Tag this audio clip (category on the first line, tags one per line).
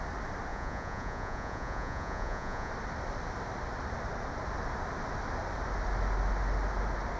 Soundscapes > Nature
alice-holt-forest
meadow
phenological-recording
natural-soundscape
nature
raspberry-pi
soundscape
field-recording